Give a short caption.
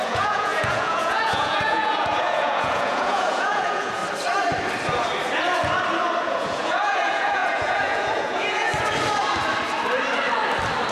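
A basketball bouncing and thudding on an indoor court, with repeated short impacts through a streetball game, amid players' voices and shouts in a large reverberant hall.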